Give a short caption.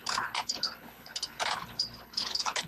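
Sea water rushing and splashing along a moving sailboat's hull, with wind on the microphone, over a steady low hum.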